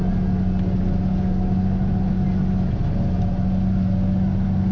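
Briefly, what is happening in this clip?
Tractor engine pulling a pull-type forage harvester that is chopping standing corn, heard from inside the tractor cab: a steady low drone under load.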